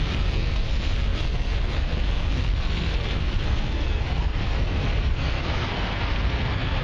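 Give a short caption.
Wind rushing over a glider-mounted camera's microphone in hang-glider flight: a loud, steady rush.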